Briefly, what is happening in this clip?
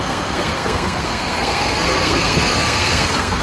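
Wind buffeting the microphone over a steady rushing noise.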